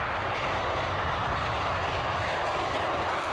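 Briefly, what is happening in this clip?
Saab 37 Viggen's Volvo RM8 afterburning turbofan running at takeoff power as the jet rolls down the runway: a loud, steady jet noise.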